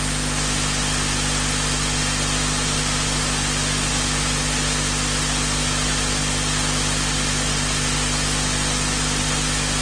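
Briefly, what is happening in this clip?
Steady hiss with a low electrical hum underneath, unchanging throughout: the noise floor of the recording.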